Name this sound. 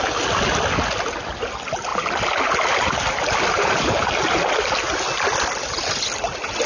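waves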